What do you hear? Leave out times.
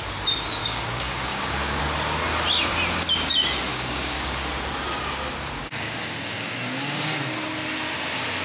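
Meat sizzling on a charcoal barbecue grill, a steady hiss over a low rumble.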